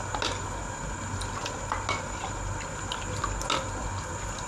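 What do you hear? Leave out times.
A metal ladle clinking against a steel pot and a ceramic bowl as a milky liquid is ladled and stirred, with light sloshing.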